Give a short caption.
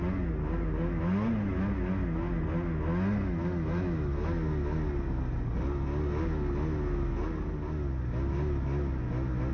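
Snowmobile engine running under load through deep powder, its pitch wavering with the throttle.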